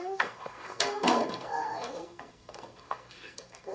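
Small children's voices in short bits, with a few sharp taps of drumsticks on a toy drum kit.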